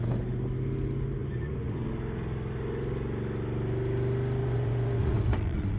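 Off-road 4x4 truck engine running steadily under load, heard from inside the cab, with a few light knocks and rattles from the truck over the trail.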